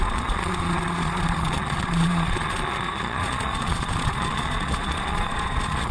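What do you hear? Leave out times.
TM 125 cc two-stroke KZ2 shifter-kart engine at racing revs, its pitch climbing and dropping again and again as the kart laps.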